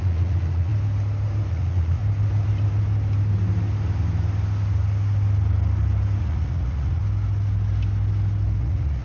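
An engine running steadily under way: a loud, even, low drone that holds without revving or stopping.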